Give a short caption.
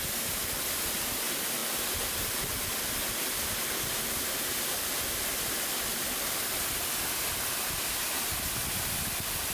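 Steady rush of a waterfall and of stream water running over rocks.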